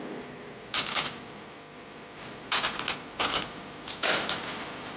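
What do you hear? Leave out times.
Sharp, crisp clicks and crackles of baking paper as pastry squares are handled and pressed onto it, in three short clusters.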